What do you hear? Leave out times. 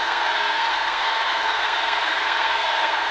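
Cessna 140A's four-cylinder piston engine and propeller running steadily, heard from inside the cockpit as an even drone with a strong steady tone in it.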